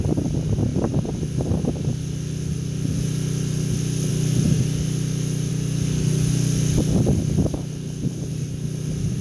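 Pressure washer engine running steadily, with the rush and spatter of the spray wand in the first couple of seconds and again on and off later.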